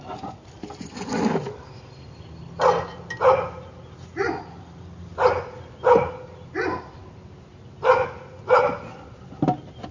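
A dog barking repeatedly: about ten short barks, roughly one a second.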